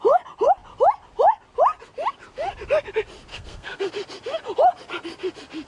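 An animal's repeated short cries, each sweeping up in pitch, about three a second, turning into softer, lower, shorter calls about halfway through.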